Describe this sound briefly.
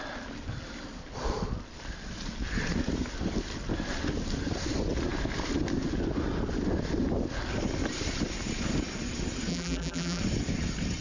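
Wind buffeting an action camera's microphone while a mountain bike rolls over a wet, sandy trail, with scattered clicks and knocks from the bike.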